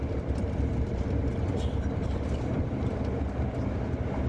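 Tour bus driving along, heard from inside the cabin: a steady, loud low rumble of engine and road noise.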